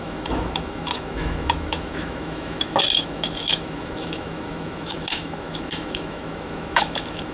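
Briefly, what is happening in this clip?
Light, scattered clicks and clinks of steel tweezers handling small metal jewellery pieces on a soldering block.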